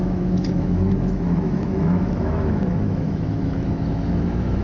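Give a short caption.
Audi TT's engine heard from inside the cabin, running at low, fairly steady revs, its pitch rising and dipping slightly as the car drives.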